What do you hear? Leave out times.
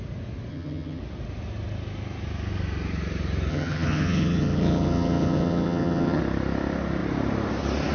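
A motor vehicle passing by.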